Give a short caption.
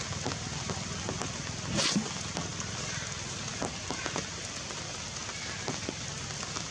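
Forest ambience.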